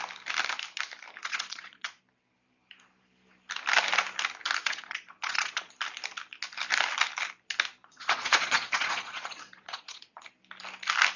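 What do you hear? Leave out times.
Crinkling of a foil snack bag of crackling chips as it is handled, squeezed and cut open with scissors, in repeated bouts of crackle with short pauses between them.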